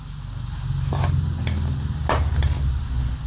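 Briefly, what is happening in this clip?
Sharp clicks and taps of a metal cookie scoop dishing out balls of peanut butter cookie dough onto a parchment-lined sheet pan.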